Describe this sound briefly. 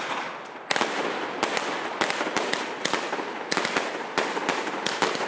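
Fireworks going off: shells fired from a ground-launched battery, a rapid, irregular string of bangs over crackling.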